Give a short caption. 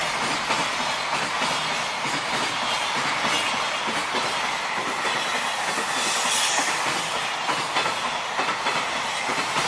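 A JR Freight EF210 electric locomotive goes by close at speed.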